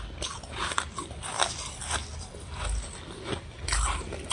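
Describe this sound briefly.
Close-miked biting and chewing of soft, snowy freezer frost.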